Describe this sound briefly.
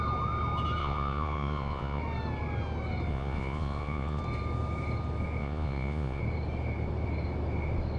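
Police sirens, two or more at once, with long wails that rise and fall slowly and a stretch of fast yelping sweeps, over a steady low hum.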